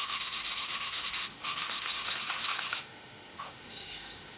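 Valve lapping in a Harley-Davidson Evo Sportster cylinder head: the valve, coated in metal-cutting compound, is spun back and forth against its seat with a hand lapping stick, making a gritty metallic rasping. Two strokes with a brief break between them, stopping about three seconds in, followed by a few faint taps.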